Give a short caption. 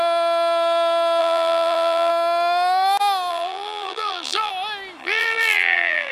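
A Portuguese-speaking sports commentator's drawn-out goal cry.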